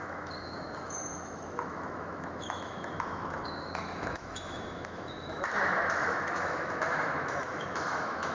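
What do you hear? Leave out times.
Table tennis rally: the celluloid ball clicks sharply off paddles and table, over and over, with a few short high squeaks in between. A steady rushing background noise runs underneath and grows louder after the rally ends.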